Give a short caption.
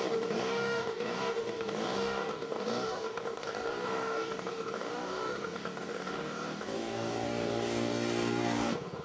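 Small children's dirt bike engine revving up and down over and over, its pitch rising and falling with each short opening of the throttle.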